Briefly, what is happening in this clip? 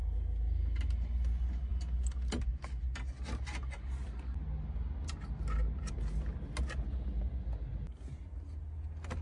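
Clicks, knocks and rattles of the VW Golf 4's plastic dash trim and a double-DIN head unit being pried with a plastic tool and slid in and out of the dash, over a steady low rumble.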